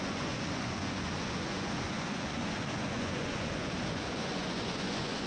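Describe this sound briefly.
Loud, steady rush of white water pouring through a concrete dam's spillway gates and tumbling over the rocks of a waterfall.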